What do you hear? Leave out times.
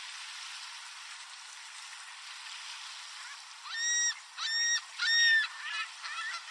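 Lakeshore waterbirds, ring-billed gulls and Canada geese, calling in loud bouts of quick repeated notes.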